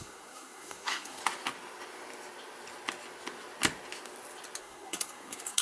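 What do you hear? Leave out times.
Light, irregular metallic clicks and taps from handling a Sargent Signature LFIC brass lock core and a small tool during disassembly.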